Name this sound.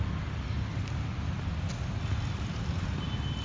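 horn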